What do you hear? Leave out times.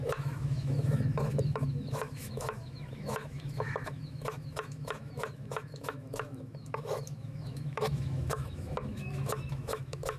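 A kitchen knife chopping raw potato on a wooden cutting board.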